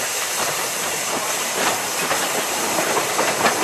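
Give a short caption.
Narrow-gauge steam train on the 2 ft gauge Ffestiniog Railway approaching and running past close by, steam hissing and wheels clicking sharply over rail joints and pointwork.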